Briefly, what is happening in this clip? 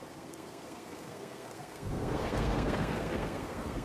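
Steady heavy rain.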